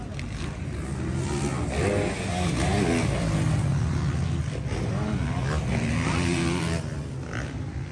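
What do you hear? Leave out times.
Motocross bikes racing on a dirt track, their engines revving hard and dropping back again and again as riders accelerate out of turns and over jumps. The pitch keeps rising and falling, with more than one bike heard at once at times.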